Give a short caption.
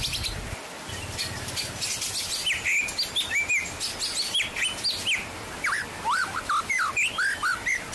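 White-rumped shama (murai batu) singing varied whistled phrases over steady rain.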